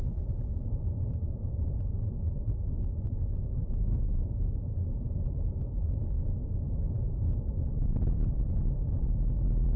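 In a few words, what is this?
wind noise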